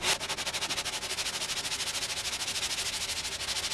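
Cast-iron sole of a Stanley No. 4 Bailey smoothing plane scrubbed back and forth on 150-grit sandpaper in quick, even strokes, lapping the sole flat.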